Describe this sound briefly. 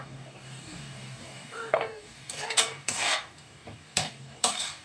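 Metal spatula scraping and knocking against a metal wok as string beans are stir-fried, with a steady sizzle of frying underneath.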